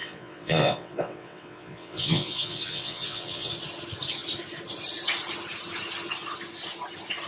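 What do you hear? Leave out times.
A few short, sharp knocks of kitchen utensils.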